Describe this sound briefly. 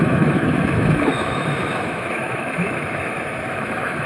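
Muffled underwater noise heard through a camera's waterproof housing.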